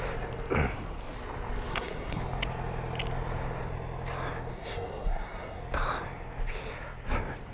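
Motorcycle engine running at a steady speed, with a few brief noise swells and some sharp clicks over it.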